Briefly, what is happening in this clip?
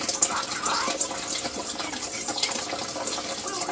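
Steady trickling and splashing of water from an aquarium filter's return stream pouring into the tank.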